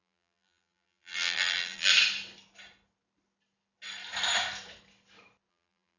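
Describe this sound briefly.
Hoist chain rattling and metal clanking as an aluminium intake manifold is lifted off a small-block V8 and swung aside: a short clink.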